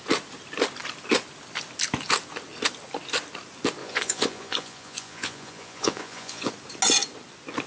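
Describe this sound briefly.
Close-miked mouth sounds of a person chewing and crunching papaya salad.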